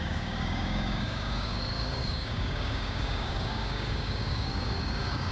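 Motorcycle riding at speed: engine running under load with heavy wind rumble. The engine note climbs, dips about two seconds in, then climbs again.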